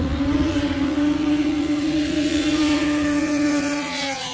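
Snowmobile engine revving up sharply at launch on a grass drag strip, then holding a steady high pitch at full throttle. About four seconds in, the pitch dips a little and the sound fades as the sled passes.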